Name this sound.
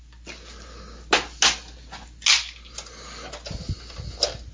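cordless drill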